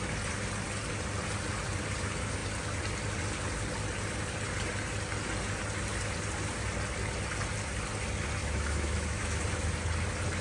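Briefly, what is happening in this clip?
Water bubbling and trickling in an aerated koi quarantine tub.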